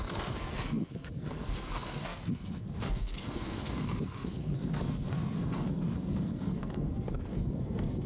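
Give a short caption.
Wind rushing over the camera's microphone while skiing downhill.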